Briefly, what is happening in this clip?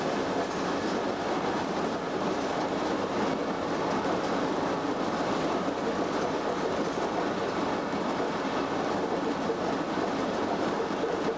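Steady running noise inside the cab of a Class 87 electric locomotive (87033) travelling along the line: wheel, rail and motor noise.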